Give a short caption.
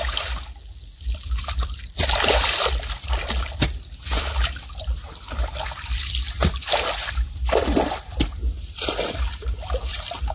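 Shallow muddy river water sloshing and trickling as someone wades knee-deep and scoops wet mud out of the bank by hand, with a few sharp knocks.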